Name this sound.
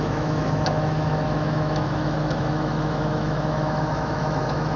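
combine engine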